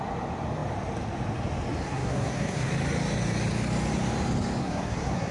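Road traffic: a steady rush of passing cars, with one vehicle's engine hum growing louder about two seconds in and easing off near the end.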